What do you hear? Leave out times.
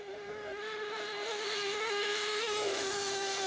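Radio-controlled tunnel-hull racing boat's small two-stroke engine running at speed with a high, steady buzzing whine. It fades a little as the boat runs away.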